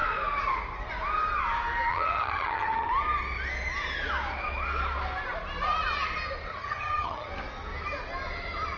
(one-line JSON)
{"title": "Brussels, Rue Sterckx, Schoolyard", "date": "2011-10-14 10:51:00", "description": "Children playing in the schoolyard.", "latitude": "50.83", "longitude": "4.34", "altitude": "61", "timezone": "Europe/Brussels"}